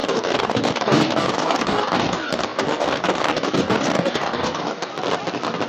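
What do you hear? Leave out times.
Aerial fireworks bursting in a dense, continuous barrage of crackling and popping, with people's voices mixed in.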